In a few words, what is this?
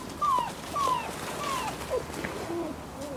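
puppy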